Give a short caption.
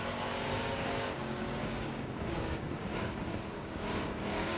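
Street stock race car's engine heard from inside the cockpit under racing load.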